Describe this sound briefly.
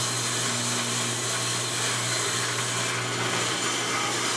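Steady hum and hiss of a machine or fan running evenly, with no strokes or changes.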